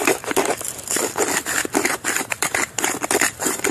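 A hand-twisted pepper grinder cracking peppercorns: a quick run of gritty clicks, about three a second.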